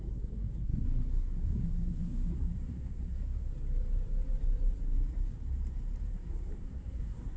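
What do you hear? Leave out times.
Low rumble of a car's engine and tyres heard from inside the cabin as it creeps over a badly broken road surface, with uneven swells in loudness.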